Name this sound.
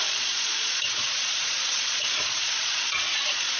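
stir-frying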